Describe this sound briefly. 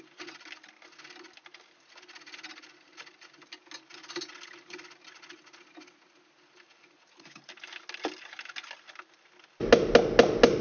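A hammer tapping in quick runs of blows, driving staples to fix electrical cable along the rafters.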